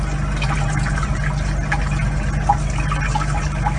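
Thin stream of tap water running steadily into a sink, with a few faint small clicks.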